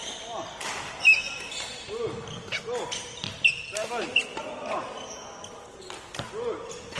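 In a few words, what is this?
badminton racket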